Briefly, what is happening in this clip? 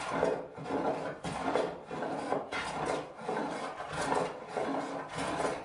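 Hand plane shaving the face of an oak slab.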